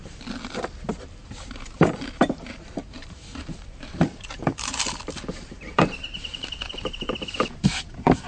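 Wooden rolling pins tapping and knocking against wooden rolling boards as thin dough wrappers are rolled out, in scattered light knocks with a few louder ones near the end. About five and a half seconds in, a high trilling tone sounds for about a second and a half.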